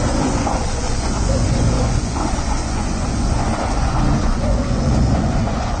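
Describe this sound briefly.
Steady engine rumble from a lorry, with indistinct voices in the background.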